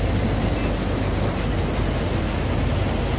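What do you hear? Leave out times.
Punni combine harvester running steadily under load as it cuts standing wheat, a loud, even engine and machinery drone with a steady low hum.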